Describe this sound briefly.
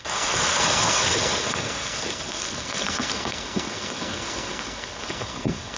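A large sheet of cardboard panels taped together being handled, lifted and slid over leaf litter. It opens with a sharp bump.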